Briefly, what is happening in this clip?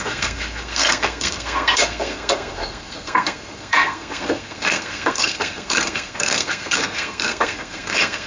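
Socket ratchet clicking in runs of quick strokes, working the nuts on a scooter's cylinder head.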